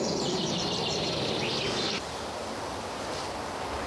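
Rapid, repeated high chirping, like birdsong, for about two seconds, which cuts off suddenly; then a low steady hiss.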